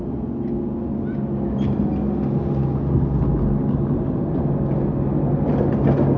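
Level crossing barrier mechanism running as the booms are raised: a steady mechanical hum, presumably the hydraulic pump that lifts them, growing somewhat louder toward the end.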